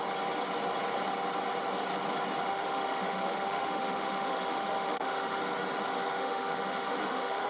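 Metal lathe running at about 755 rpm, its spindle and chuck turning a metal bar while a grooving tool cuts a groove into it: a steady machine noise with a few held tones, unchanging throughout.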